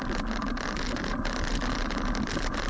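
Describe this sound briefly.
Bicycle riding over a rough grassy path, heard through an action camera.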